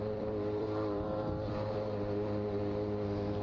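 Yamaha XJ6's inline-four engine running at a steady, low cruising rpm under light throttle, its note holding an even pitch and breaking off right at the end as the throttle changes. The exhaust is de-baffled, giving a loud, open note.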